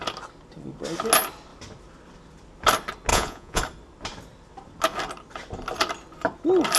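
Steel padlock and bolt cutters being handled: a series of sharp metal clinks and knocks with a ringing tail, busiest near the end.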